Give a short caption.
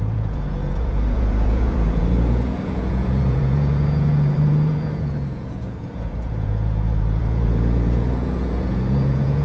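Peterbilt 379's diesel engine running steadily and slowly growing louder.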